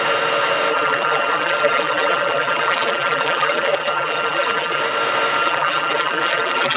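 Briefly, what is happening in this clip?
Colchester Master 1200 geared-head lathe running steadily with the chuck at 2,500 rpm, a constant multi-tone gear whine.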